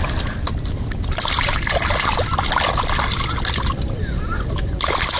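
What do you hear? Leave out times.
Shallow muddy water sloshing and trickling as hands grope through mud and water, coming in irregular spells.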